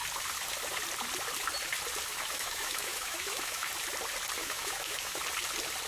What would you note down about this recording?
Reinhardswald, Rundweg Nr 6 von Schneiders Baum Wasserbecken